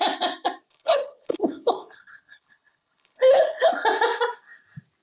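A woman laughing hard in several bouts of quick voiced pulses, with short pauses between them.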